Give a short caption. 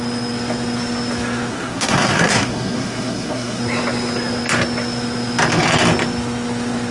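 Hand tap cutting a 1/4-20 thread in brass, turned in and out with a tap handle.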